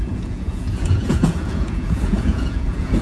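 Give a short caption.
Toronto Rocket subway train running on open surface track, heard from inside the car.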